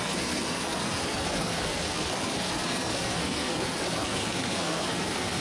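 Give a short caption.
Water from a small forest waterfall or stream rushing over rocks.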